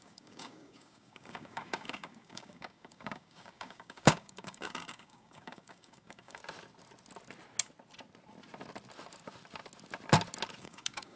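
Small clicks, rattles and light knocks of plastic and metal parts as an opened LCD monitor is handled and its backlight wire connector is pulled loose. There are two sharp knocks, about four seconds in and near the end.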